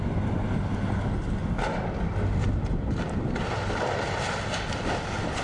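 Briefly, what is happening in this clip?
Tracked hydraulic excavator's diesel engine running with a steady low hum while it tears into a building.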